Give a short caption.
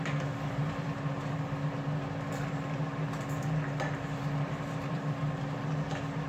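Shrimp sizzling in a frying pan as they are turned with tongs, with a few sharp clicks of the tongs against the pan. A steady low hum runs underneath.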